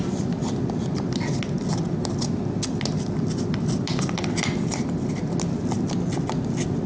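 Scattered faint clicks and taps, most in the first half, as a 3D-printed plastic adjustable wrench is adjusted and fitted onto the hex of a steel ball valve, over a steady low hum.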